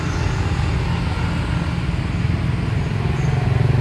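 Steady low rumble of a running motor vehicle engine, with a fast, even pulse.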